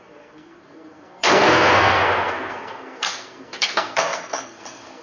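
A Remington 700 Police bolt-action sniper rifle fires a single shot about one and a half seconds in, with a long ringing echo that fades over a second or more. It is followed by a quick series of sharp metallic clicks and clanks as the bolt is worked.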